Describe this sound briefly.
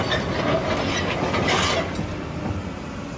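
Hyundai Robex 220LC-9S crawler excavator working: its diesel engine running steadily under hydraulic load while the boom presses on the bucket to lift the machine.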